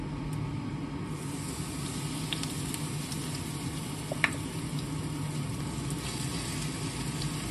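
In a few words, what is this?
frying food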